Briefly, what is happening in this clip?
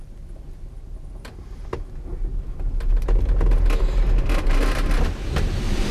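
ASK 13 glider on a winch launch.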